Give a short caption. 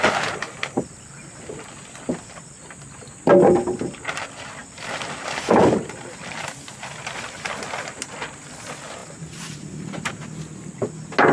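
Irregular knocks and clinks, seven or so sharp ones spread out, over a faint steady high tone.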